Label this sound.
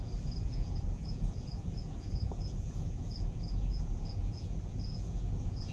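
cricket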